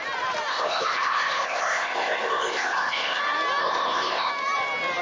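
Crowd of schoolchildren chattering and calling out all at once, many high voices overlapping, with a long drawn-out call in the second half.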